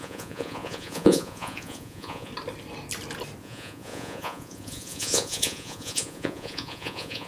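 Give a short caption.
Close-miked wet eating sounds: lip smacks, sucking and chewing as king crab meat is pulled from the shell and Alfredo sauce is licked off the fingers, heard as many irregular short clicks over a faint steady hum.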